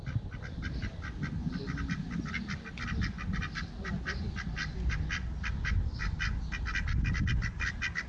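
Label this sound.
duck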